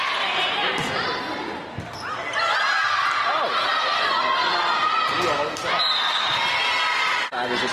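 Volleyball rally in a gymnasium: many voices of players and spectators yelling and cheering, loudest from about two and a half seconds in. A few sharp ball hits echo through the hall.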